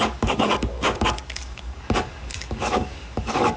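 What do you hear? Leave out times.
Ballpoint pen writing on exam paper.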